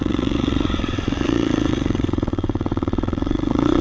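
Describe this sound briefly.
Honda XR 650R's big single-cylinder four-stroke engine running at low speed on sand.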